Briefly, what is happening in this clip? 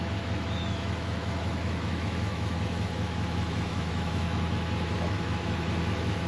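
Steady hum of a vehicle engine running, even throughout.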